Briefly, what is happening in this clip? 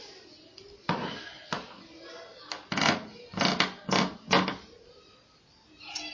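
Pink satin fabric being handled on a table and cut with scissors: rustling and a series of short, sharp snips.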